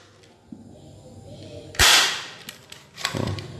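Spring-powered Glock 26 water-gel pistol converted to 6 mm BB fires once with a single sharp crack about halfway through. Faint clicks of the pistol being handled come before and after.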